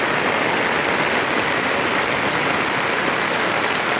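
Heavy rain falling steadily, a dense, even hiss with no let-up.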